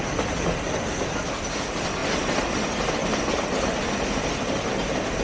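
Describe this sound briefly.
Triple Crown RoadRailer freight train rolling past at steady speed.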